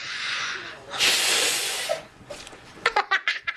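Birthday candles being blown out: two long puffs of breath, the second louder and longer, about a second apart. A few sharp clicks follow near the end.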